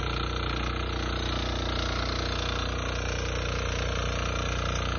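Walk-behind power tiller's engine running steadily under load as its rotary tines churn through hard, untilled paddy-stubble soil.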